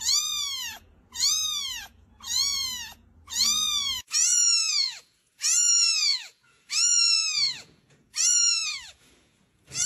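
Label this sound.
kitten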